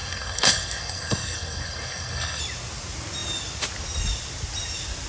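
A lob wedge strikes a golf ball with one sharp click less than half a second in, followed by a faint tick. Birds chirp softly throughout over a low steady rumble.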